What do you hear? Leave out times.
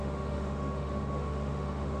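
Small propeller plane's engine and propeller droning steadily from inside the cabin during final approach.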